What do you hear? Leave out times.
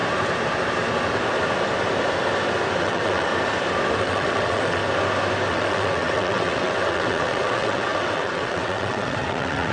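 Steady engine and road noise of a moving tour bus, heard from inside the cabin.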